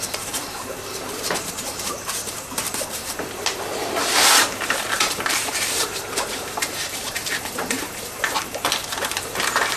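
Mortar being pressed by gloved hands into the joints of a granite stone wall. Soft scrapes, rubs and small taps come at irregular moments, the loudest a brief scrape about four and a half seconds in.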